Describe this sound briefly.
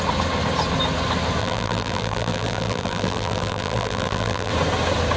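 Crawler bulldozer's diesel engine running steadily as the dozer pushes soil and rock with its blade.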